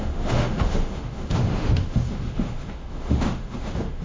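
A cut block of packing foam being pushed down into a cardboard box: foam rubbing and scraping against the cardboard, with several dull knocks.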